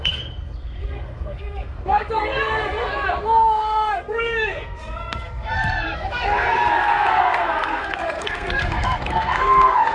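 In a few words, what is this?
baseball bat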